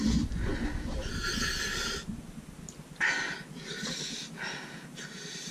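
A man breathing out hard through a wide-open mouth with his tongue stuck out, in about three long, noisy huffs. It is the panting of a mouth burning from hot habanero pepper powder.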